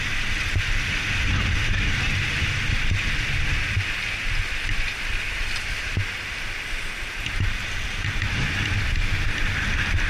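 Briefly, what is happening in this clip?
Specialized Stumpjumper mountain bike riding fast down a rough dirt trail: a fluctuating low rumble of tyres and frame vibration over a steady hiss, with scattered sharp knocks and rattles as it hits bumps.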